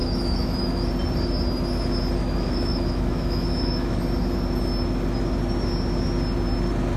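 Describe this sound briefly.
Inside an MBTA RTS transit bus.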